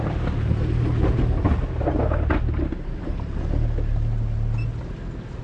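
Toyota Land Cruiser troop carrier's engine running under load as it drives out of a shallow rocky stream and over loose stones close by, with water splashing and rocks knocking and crunching under the tyres; one sharper knock a little under two and a half seconds in.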